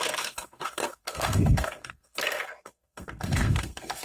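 Small plastic camera accessories clicking and clattering in irregular bursts as hands rummage through a hard plastic storage box, with two dull thumps.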